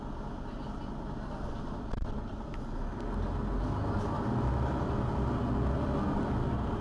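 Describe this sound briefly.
Mercedes-Benz Citaro city bus engine running while the bus stands at a stop.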